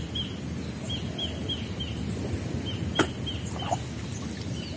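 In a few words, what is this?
bird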